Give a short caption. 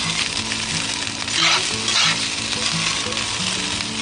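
Frozen chicken rice frying in a pan on a portable gas stove, warmed through rather than browned. It sizzles steadily while a slotted metal spatula scrapes and turns it, with a few louder scrapes along the way.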